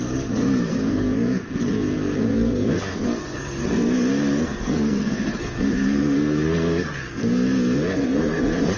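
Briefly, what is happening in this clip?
Yamaha YZ250 two-stroke dirt bike engine under way.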